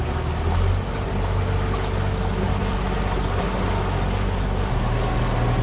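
Outboard motor running steadily as a small aluminium boat moves through the water, with the rush of water and wind over it; the engine note steps up slightly about five seconds in.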